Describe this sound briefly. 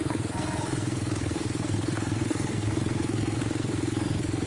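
Small ATV engine running steadily at an even, unchanging speed, with no revving.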